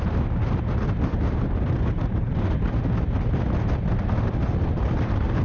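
Heavy wind buffeting the microphone as a center-console fishing boat runs across the lake. The boat's motor and the water rushing under the hull sound beneath it as a steady low noise, with frequent brief gusts.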